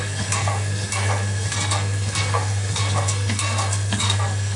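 Automatic copper terminal-lug brazing machine running: a steady hum under a continuous hiss from its gas brazing torch, with light clicks and clinks repeating at a fairly even pace, about two to three a second, as it cycles.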